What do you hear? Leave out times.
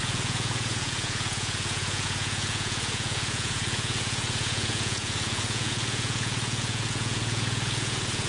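Small motorbike engine running at a steady low speed, with the steady wash and swish of shallow floodwater pushed aside by the wheels.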